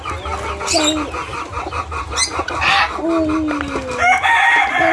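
Chickens clucking and calling: short gliding calls, a fast run of about seven repeated clucks a second over the first two seconds, and a louder, longer call about four seconds in.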